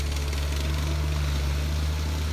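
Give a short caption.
Diesel engine of a Cat compact track loader running steadily as it drives away, its low rumble slowly fading.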